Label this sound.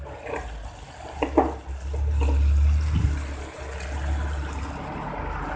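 simmering sauce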